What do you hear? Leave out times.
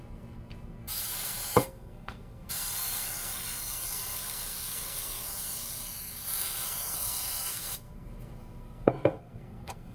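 Aerosol can of Pam cooking spray hissing in bursts: two short sprays.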